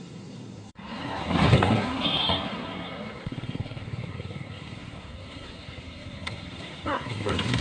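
Road traffic: vehicles passing with short horn toots, a high one about one and a half seconds in and a few lower ones near the end, while a vehicle engine grows louder toward the end.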